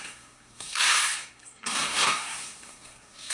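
Gray expanded clay pebbles (LECA) rattling as they are poured into a plastic plant pot. They come in three separate pours about a second apart, the second loudest.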